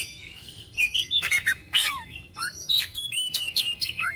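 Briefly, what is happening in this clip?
Oriental magpie-robin singing loudly and almost without a break: a rapid stream of varied whistles, chatters and sharp clicking notes as it runs through its repertoire.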